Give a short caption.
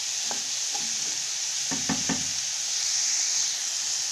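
Diced mixed vegetables sizzling steadily in a hot stainless steel pan, while a wooden spatula stirs them with short scrapes and knocks against the pan.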